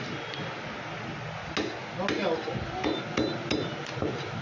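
Meat cleaver chopping bone-in goat meat on a wooden chopping block: a quick run of about six sharp chops starting nearly two seconds in.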